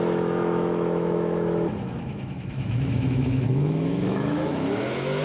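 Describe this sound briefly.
Drag-racing car engines at full throttle.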